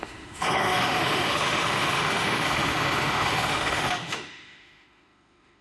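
Newlong DS-9CW bag closing machine sewing crepe tape over the top of a paper bag: its stitching head runs loudly for about three and a half seconds, then stops with two sharp clicks.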